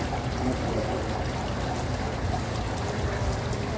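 Steady trickling and splashing of water from an indoor water-wall feature.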